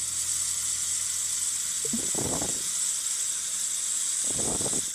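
Vacuum tanker truck running, a loud steady hiss over a low engine hum, with two short rushing sounds about two and four and a half seconds in; it all cuts off suddenly near the end.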